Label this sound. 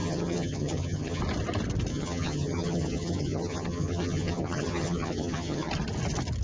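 lion kill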